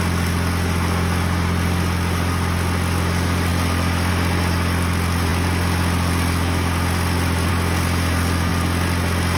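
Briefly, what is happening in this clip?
Farm tractor's engine running steadily at constant speed while driving a belt-driven mower that cuts down strawberry plants.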